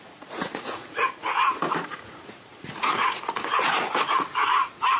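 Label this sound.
dog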